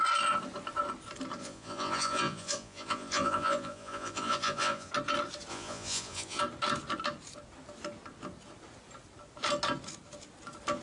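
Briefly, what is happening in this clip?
Metal parts of a Massey Ferguson 35 hydraulic lift cover's control linkage clicking and clinking as they are fitted by hand, each knock carrying a short metallic ring.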